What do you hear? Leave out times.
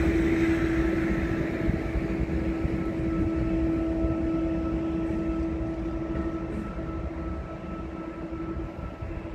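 SNCF Fret electric locomotive running light through a station, passing close by. It gives a steady electric hum with fainter higher whines over the rumble of its wheels on the rails. The sound swells as it draws level and fades as it goes away.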